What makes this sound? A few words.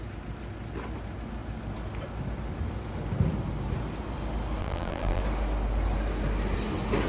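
vehicle engine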